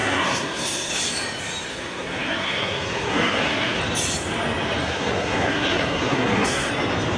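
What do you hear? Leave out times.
Double-stack intermodal freight train rolling steadily past, its steel wheels running on the rails. High wheel squeal comes and goes, and irregular clicks mark the wheels crossing rail joints.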